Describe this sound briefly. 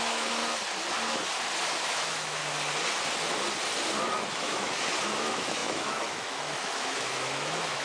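Outboard motor of a river canoe running at speed, with spray off the hull and the rush of rapids around it, and wind on the microphone.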